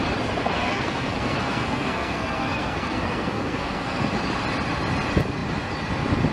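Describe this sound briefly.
Intermodal freight train of semi-trailers on flatcars rolling past: a steady rail noise from its wheels.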